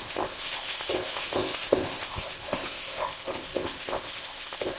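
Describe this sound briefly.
Sliced shallots and garlic sizzling in hot oil in a nonstick wok, with the spatula scraping and knocking against the pan as they are stirred.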